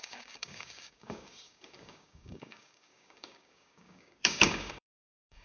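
Scattered soft knocks and rustling indoors, then one loud half-second burst of noise about four seconds in that stops abruptly.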